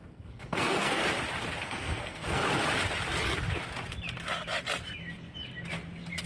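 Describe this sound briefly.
Rustling of dry banana leaves and the bunch's cover bag as a bunch of bananas is handled on the plant.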